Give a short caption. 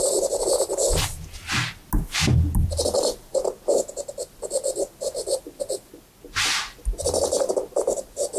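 Samsung S Pen stylus nib scratching and tapping across the Galaxy Tab S9 Ultra's glass screen while drawing and colouring in. Longer strokes alternate with runs of quick short strokes and dabs.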